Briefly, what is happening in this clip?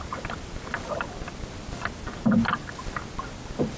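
Small waves lapping against a plastic kayak hull alongside a pier piling, heard as faint, irregular taps and knocks.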